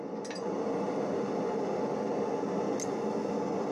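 Blacksmith's forge running with a steady rushing noise of air and fire, a little louder from about half a second in. A couple of light metallic clicks come near the start and a single sharp tick about three seconds in, from the tongs and hot iron being handled.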